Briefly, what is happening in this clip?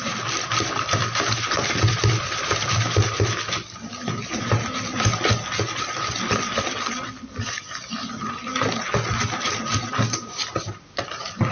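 Hand wire whisk beating thick cake batter in a plastic bowl: continuous rapid clicking and scraping of the wires against the bowl and through the batter, with a couple of brief pauses.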